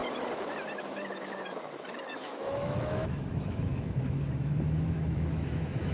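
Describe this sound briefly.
Engine and road noise heard from inside a moving vehicle, with a whine that rises in pitch now and then.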